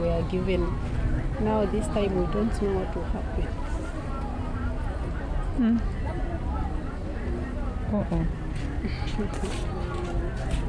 Street Market, Choma, Zambia - Chitenge traders - they dont want us here...
When I returned to Choma in June 2018, after two years, I was surprised seeing merely big building work and no market stalls and traders along the road. Since I had already spent a good ten days in Lusaka, I had seen similar development there, had spoken with traders, and learnt that since outbreak of the Cholera earlier that year, street vending had been forbidden, and market traders mostly not allowed to return to their business (apart only from a very small group of those certified as handicapped). However, a majority of people in the Zambian society rely on this part of the economy for their and their family’s daily survival. A couple of street markets in Zambia had recently gone up in flames; and I came across various rumours of arson. The later may come with little surprise reading below a quote from a local government announcement in Southern Province In Jan.
Southern Province, Zambia, August 2018